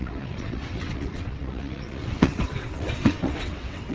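Railway passenger coach rolling slowly over station track, heard from its doorway: a steady wheel rumble with a few sharp clunks as the wheels cross rail joints, the two loudest about a second apart in the second half.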